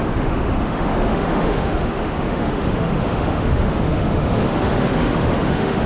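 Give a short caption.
Ocean surf surging and washing over a rock ledge, a steady loud rush of water, with wind buffeting the microphone.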